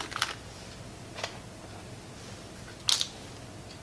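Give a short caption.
Short soft taps and crinkles of parchment paper as raw chocolate dough discs are set down on a parchment-lined baking tray.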